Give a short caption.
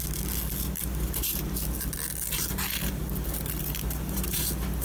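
Small craft scissors snipping paper in short, irregular cuts while cutting a small heart shape out of a sheet, faint throughout.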